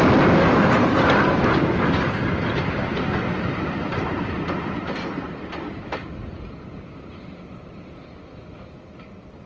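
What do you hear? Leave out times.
Diesel shunters, led by Class 11 No. 12082 with Class 08s behind, approaching and passing close.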